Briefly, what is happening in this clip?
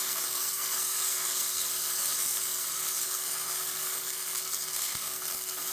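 Electric arc welding on steel: the arc crackles and hisses evenly through two long beads.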